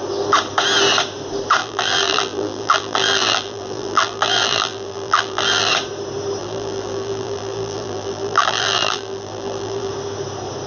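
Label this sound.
film camera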